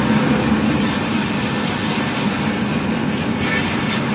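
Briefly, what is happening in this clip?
Bandsaw mill running, its band blade sawing through a log: a steady machine drone with sawing noise.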